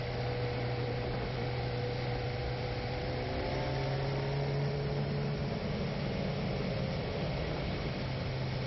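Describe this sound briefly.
Motorcycle engine running at a steady road speed with wind noise over the microphone.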